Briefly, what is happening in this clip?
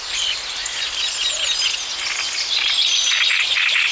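Outdoor woodland ambience: birds calling and chirping in short repeated notes and trills, with louder bursts of calling a few times.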